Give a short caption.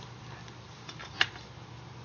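Reel-to-reel tape deck running with a steady low hum.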